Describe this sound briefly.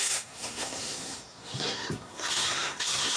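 Cordless drill driving self-countersinking tech screws down through plywood flooring into the van floor. It runs in several short bursts.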